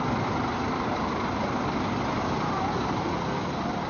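Large bus's diesel engine idling close by, a steady loud rumble with street noise around it.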